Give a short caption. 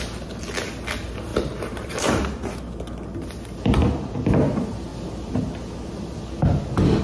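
Handling sounds of unpacking and assembling a chair: plastic wrapping rustling off the wooden chair legs, with scattered knocks and clicks as the legs and metal frame are handled and fitted together.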